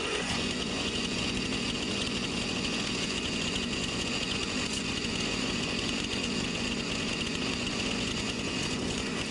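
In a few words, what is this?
chainsaw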